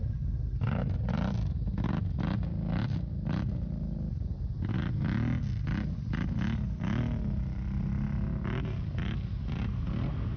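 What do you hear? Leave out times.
Can-Am ATV engine running, its revs rising and falling.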